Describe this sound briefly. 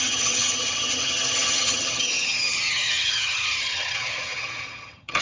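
Cordless angle grinder grinding the head off a rivet pin on a 520 X-ring motorcycle chain, so the pin can be pushed out to shorten the chain.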